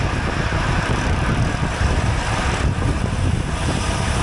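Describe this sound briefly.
Wind buffeting the microphone of a GoPro carried on a racing bicycle at speed: a loud, steady low rumble.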